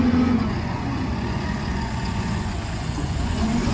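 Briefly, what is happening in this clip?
JCB 3DX backhoe loader's diesel engine running under load.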